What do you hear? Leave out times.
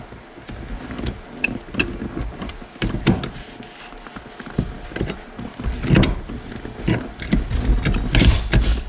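Ratcheting wrench clicking and metal clinking as the 8 mm nuts and bolts are tightened on a billet aluminium shifter assembly, in irregular clusters of sharp clicks.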